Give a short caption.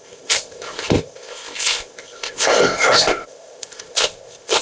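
Glossy slime being stretched, folded and squeezed by hand, giving irregular sticky clicks and pops.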